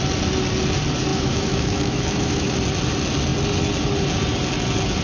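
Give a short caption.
Dual-torch automatic pulsed GMAW welding of a pipe girth joint.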